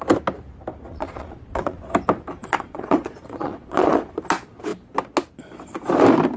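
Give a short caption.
Hard plastic socket-set cases being handled.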